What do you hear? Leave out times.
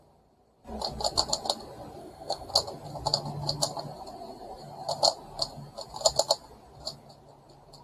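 Plastic megaminx puzzle being turned quickly by hand.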